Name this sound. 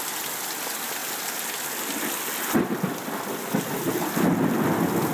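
rain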